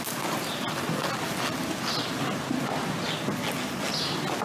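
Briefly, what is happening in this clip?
A ridden horse's hoofbeats on the soft dirt footing of an indoor arena at a slow gait, an irregular series of dull knocks.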